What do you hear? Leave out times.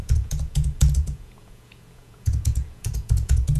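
Typing on a computer keyboard: quick runs of key clicks.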